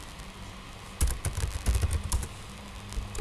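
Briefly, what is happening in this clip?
Typing on a computer keyboard: irregular key clicks, bunched in short runs, over a steady low hum.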